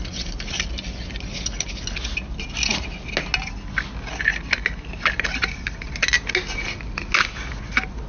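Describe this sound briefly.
Irregular small metallic clicks and clinks from handling steam-generator heating elements and their steel cover plate, with the brass terminal nuts knocking against the plate.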